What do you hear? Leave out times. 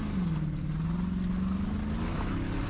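Demolition derby pickup truck's engine under hard throttle.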